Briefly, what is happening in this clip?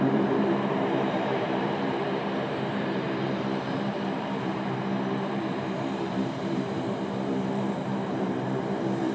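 The four Allison T56 turboprop engines of an RCAF CC-130H Hercules running on the ground, a steady propeller drone made of many layered tones with a thin whine above.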